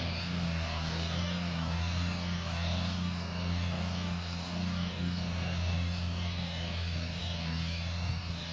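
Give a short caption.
New Holland TS6.125 tractor's four-cylinder diesel engine running steadily as it works the field, slowly fading as it moves away.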